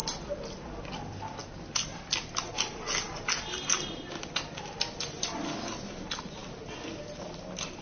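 Eating sounds from a close microphone: wet mouth clicks and smacks of chewing rice and curry eaten by hand. They come in quick, irregular clusters, thickest through the middle and thinning out toward the end.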